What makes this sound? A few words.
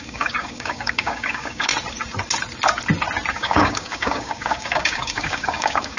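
frying eggs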